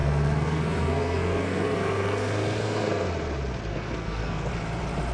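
1986 Isuzu Trooper turbo-diesel engine running under way, heard from inside the cab. Its note climbs over the first few seconds, then drops to a lower pitch about three seconds in.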